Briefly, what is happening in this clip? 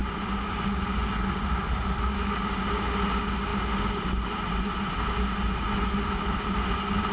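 Yamaha YZF-R1's inline-four engine with a Yoshimura titanium exhaust, running at a steady pitch while the motorcycle cruises at constant speed, over a low wind rumble on the microphone.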